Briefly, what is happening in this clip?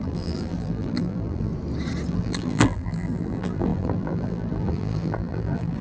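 Outboard motor idling with a steady low hum.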